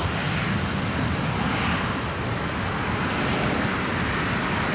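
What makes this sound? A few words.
jet airliner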